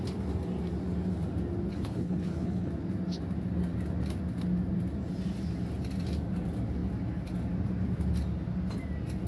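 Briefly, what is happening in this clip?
Steady low engine drone and road noise heard inside a moving bus.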